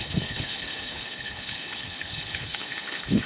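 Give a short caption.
Steady heavy rain hissing.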